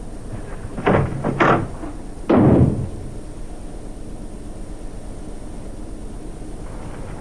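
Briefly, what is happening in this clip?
A door being shut: two sharp clacks.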